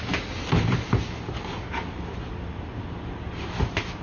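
Hard plastic carrying cases being handled, with sharp clicks and knocks: one loud knock under a second in, another just after, and a few clicks near the end as the latches of a molded plastic tool case are worked open.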